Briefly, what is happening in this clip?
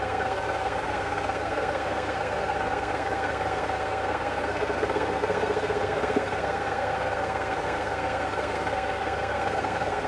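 8mm film projector running.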